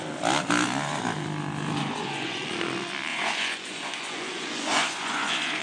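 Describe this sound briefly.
Motocross dirt bike engines revving as the bikes ride the track, the pitch rising and falling with the throttle.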